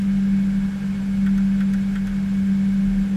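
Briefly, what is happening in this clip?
Steady hum at one low pitch inside an Airbus A320 cockpit while the aircraft taxis, with a faint low rumble beneath it.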